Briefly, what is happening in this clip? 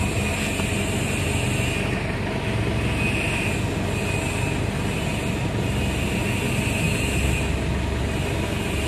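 Mitsubishi Strada Triton's common-rail diesel engine idling steadily at about 700 rpm, warmed up, while the ECU runs its small injection quantity learning for newly fitted injectors.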